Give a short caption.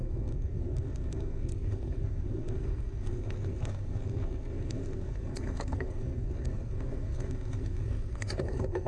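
Mountain bike riding at race pace: heavy wind noise on the camera's microphone over the tyres rolling, with a steady hum.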